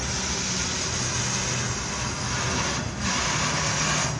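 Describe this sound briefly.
Double-stack intermodal freight train rolling past at close range: a steady rumble and rattle of wheels on rails, with the low drone of Norfolk Southern diesel locomotives underneath.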